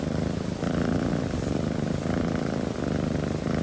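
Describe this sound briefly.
Tabby kitten purring softly.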